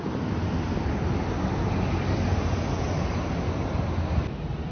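Outdoor city street noise: a steady rumbling hiss of road traffic with wind buffeting the microphone. It drops slightly and changes character about four and a half seconds in.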